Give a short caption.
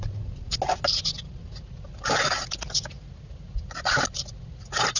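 Rotary paper trimmer cutting printed card.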